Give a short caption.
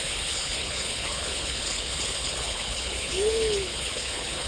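Steady open-air riverbank ambience: a low wind rumble and a faint hiss, likely the flooded river's current.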